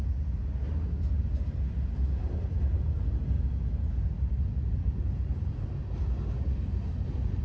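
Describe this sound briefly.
Freight train cars rolling past at close range: a steady, loud low rumble of wheels and cars on the track.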